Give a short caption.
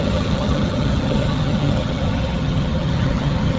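Steady, low engine rumble with a constant faint hum in it.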